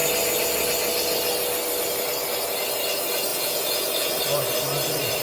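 Cylinder boring machine running, its boring bar cutting the cast-iron cylinder liner of a Hyundai D4HE block: a steady metal-cutting hiss with a few steady tones from the machine's drive.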